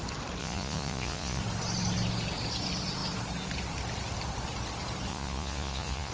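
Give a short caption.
Rain falling on grass and leaves: a steady hiss with scattered faint drop ticks over a continuous low rumble.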